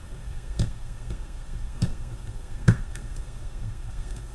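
A few sharp, irregularly spaced small clicks, the loudest about three seconds in: a metal pick and small parts being worked around the fishing reel's click spring and post. A steady low hum runs underneath.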